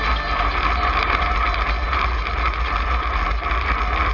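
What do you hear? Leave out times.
Wind rushing over a handlebar-mounted camera on a road bike riding at speed, a steady rumbling rush with a faint whir.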